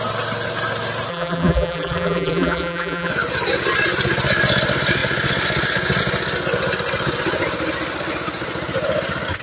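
The walk-behind tractor engine of a homemade trike runs steadily with a rapid, even firing beat. The sound dips briefly about nine and a half seconds in.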